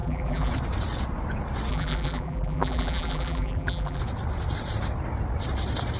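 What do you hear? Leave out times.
A paintbrush scrubbing a diluted biocide patio cleaner onto a concrete paving slab, a run of repeated scratchy strokes through most of the stretch.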